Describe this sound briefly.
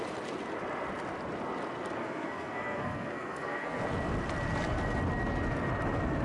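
Airbus A320 airliner flying on approach with its landing gear down: steady jet engine noise with a thin high whine that drifts slightly lower.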